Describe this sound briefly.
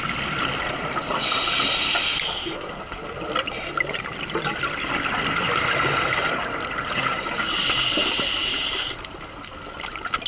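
Scuba regulator breathing underwater.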